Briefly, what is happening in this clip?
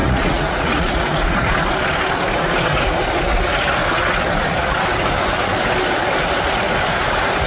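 A diesel-hauled train running, heard from an open carriage window: a steady rush of wheels on the rails and wind, with the engines of the two locomotives at the head, a Class 24 and a Class 26, working ahead.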